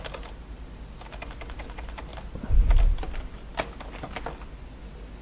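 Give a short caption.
Computer keyboard being typed on in short bursts of keystrokes with pauses between them. A few low thumps come between the bursts.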